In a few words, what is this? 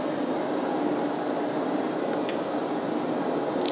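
welder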